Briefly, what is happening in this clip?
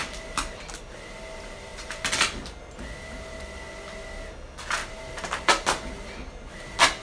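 A large sheet of printed adhesive vinyl crackles sharply several times as it is handled and tacked onto a mini-fridge door. Under it runs a steady hum from a wide-format printer, which stops and starts now and then.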